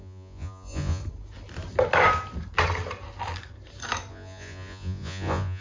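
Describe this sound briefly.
Brass sheet and metal hand tools being handled on a workbench: scattered clicks, taps and light metal clinks.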